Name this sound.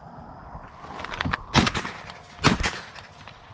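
shotgun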